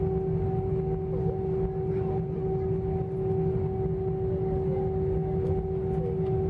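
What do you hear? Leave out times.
Cabin noise inside an Airbus A318 as it taxis: a steady low rumble with a constant hum, from the jet engines at taxi power and the cabin air system.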